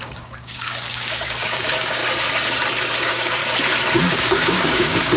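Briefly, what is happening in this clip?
Runny clay slip, thinned with extra water, poured from a metal bucket through a coarse sieve and doubled window screen.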